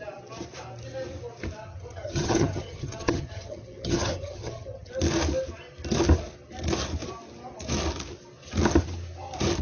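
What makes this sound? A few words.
knife chopping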